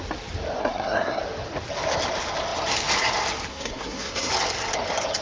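Milk poured from a plastic jug into a bowl of chocolate puffed-rice cereal: a faint, steady splashing of the stream on the cereal that lasts a few seconds, after a couple of soft knocks near the start.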